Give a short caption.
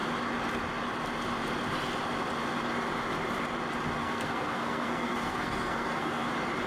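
WMF Küchenminis food dehydrator's fan running with a steady hum, while plastic drying trays are stacked and apple slices laid on the mesh.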